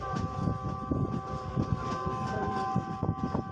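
A diesel locomotive's multi-note air horn, on the GE U40 pulling the train, sounds one steady chord for about three and a half seconds and cuts off sharply near the end. Under it, the coaches rumble and clack along the track.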